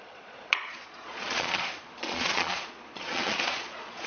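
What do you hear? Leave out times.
Hands tossing and squeezing salted shredded cabbage in a mixing bowl.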